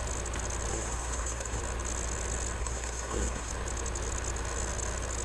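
Steady low hum with a constant hiss, with no distinct sound event standing out.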